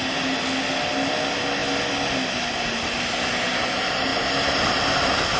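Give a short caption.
Motorboat engine running at speed while towing an inflatable tube, its pitch rising and sagging a few times, over a steady rush of wake water.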